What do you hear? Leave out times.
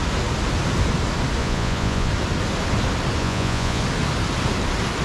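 Ocean surf breaking and washing over a rocky shore, a steady rush of water noise.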